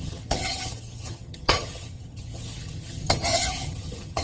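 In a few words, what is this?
spoon and pan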